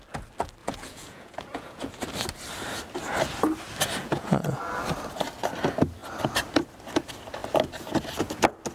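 Rubber door weatherstrip being pressed back onto the door-opening flange by hand: scattered taps, clicks and knocks with rubbing throughout.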